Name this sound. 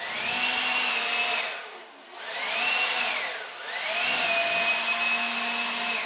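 leaf blower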